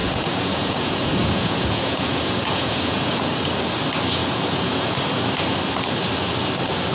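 About a dozen sharp, irregularly spaced clicks of computer mouse buttons and keys, some coming in quick pairs, over a steady background hiss.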